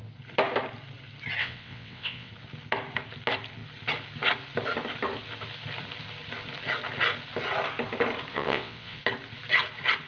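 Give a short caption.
Metal spoon stirring and scraping gram flour (besan) in hot ghee in a metal kadhai, with a frying sizzle: the besan being roasted for halwa.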